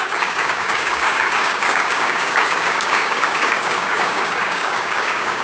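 A large audience applauding, rising quickly at the start and then holding steady.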